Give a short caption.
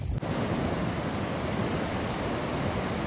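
The floodwaters of the Kaveri river rushing over rocky falls.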